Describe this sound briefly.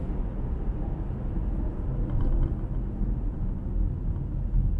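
Steady low rumble of a car driving along a city street: engine and tyre noise.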